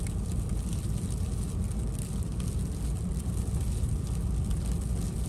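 Steady low road and engine rumble heard inside a car's cabin while driving, with scattered faint ticks of snow hitting the windshield.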